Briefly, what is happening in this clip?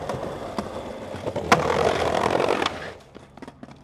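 Skateboard wheels rolling on pavement, with sharp clacks of the board and a slide along a ledge.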